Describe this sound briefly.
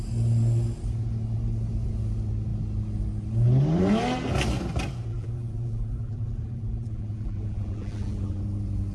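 Car engine running steadily.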